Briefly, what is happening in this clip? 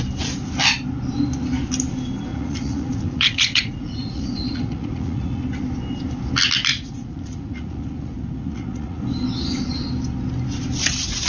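Sun conures giving short chirping calls, scattered through, about seven in all.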